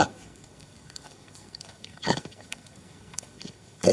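Vervet monkey chewing and biting food at close range: a few short, crisp mouth clicks and crunches, a cluster at the start, one about halfway and another near the end, with quiet between.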